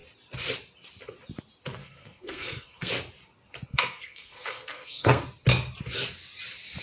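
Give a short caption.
Hands swiping and patting denim jeans flat on a cloth-covered surface: irregular rustling strokes.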